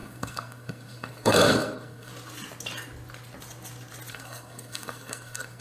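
A small glass bowl set down on a table with one sharp clink about one and a half seconds in, followed by faint, scattered small clicks.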